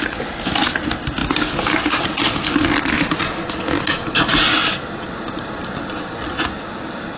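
A thin paper instruction leaflet being unfolded and handled, crinkling and crackling in quick irregular clicks for about five seconds. Two single soft clicks follow near the end.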